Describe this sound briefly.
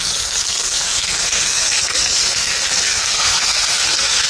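Pieces of fish shallow-frying in oil in a steel kadai.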